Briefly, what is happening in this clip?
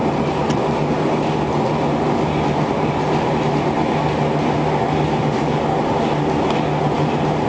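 Mill steam engine running steadily: a loud, even mechanical din with a constant low hum underneath.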